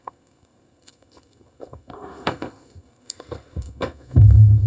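Small plastic clicks and scrapes as an action figure is handled, then a sudden loud thump on the work surface about four seconds in as it is set down on the tray, followed by a low hum that slowly fades.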